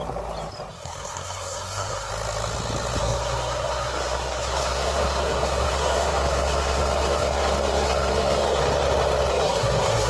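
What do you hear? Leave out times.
Diesel engine of a Sonalika All Rounder 55 hp tractor running steadily under load while pulling a tine cultivator through dry soil. Its loudness and pitch shift several times.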